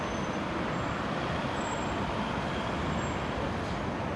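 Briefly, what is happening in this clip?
Road traffic on the street.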